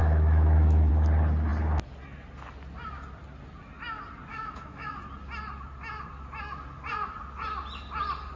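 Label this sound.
crow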